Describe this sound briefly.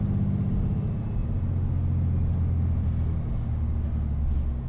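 Inside a New Flyer XDE40 hybrid bus under way.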